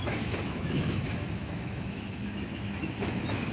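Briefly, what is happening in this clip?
Double-stack intermodal well cars loaded with shipping containers rolling past: a steady rumble of steel wheels on rail, with clatter and brief high wheel squeals scattered throughout.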